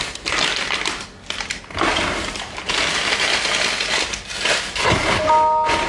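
Sheets of paper being crumpled by hand and packed into a cardboard box: continuous crinkling and crackling, with a couple of short pauses.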